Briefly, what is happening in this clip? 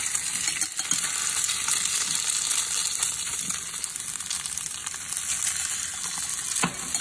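Sliced onions and egg sizzling in a hot nonstick frying pan, a steady hiss, while wooden chopsticks stir the egg. A few sharp taps are heard now and then.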